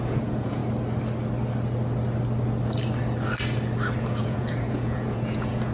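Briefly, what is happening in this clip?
A person biting and chewing a raw apple.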